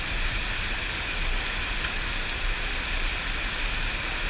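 Steady rush of a river's current running over rocks and riffles.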